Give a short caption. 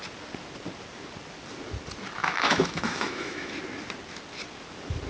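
Pages of a spiral-bound scrapbook being turned by hand: stiff, pasted-up paper pages rustling and flapping over.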